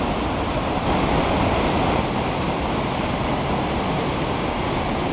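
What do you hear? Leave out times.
White water of a boulder-strewn mountain stream rushing over rocks and small cascades.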